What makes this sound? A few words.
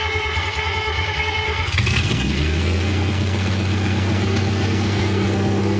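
truck engine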